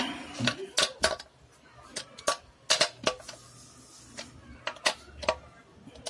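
Irregular sharp metallic clicks and clinks of a hand tool and screws on the scooter's metal crankcase cover as its screws are fastened.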